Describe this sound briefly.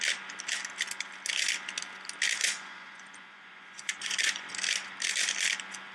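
Rubik's Cube being turned fast by hand while being solved: the plastic layers clack in quick runs of turns, with a couple of brief pauses.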